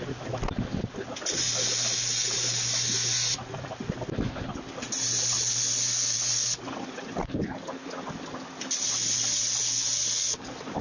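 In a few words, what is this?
TIG welder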